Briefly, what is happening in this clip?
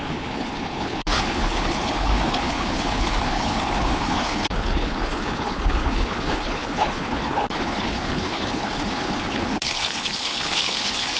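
Chopped duck, lemongrass and leaves sizzling in a large wok over a wood fire, the sizzle changing abruptly several times.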